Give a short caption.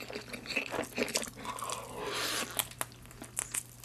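Close-miked eating sounds: a person takes big bites of sauce-coated roast chicken and chews it, with crunching, sticky wet mouth sounds and a few louder bites.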